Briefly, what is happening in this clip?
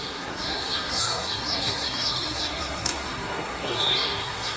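Wild garden birds singing and chirping, with short repeated high phrases following one another throughout over a faint steady low hum.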